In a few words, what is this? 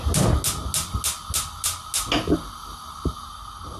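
gas stove igniter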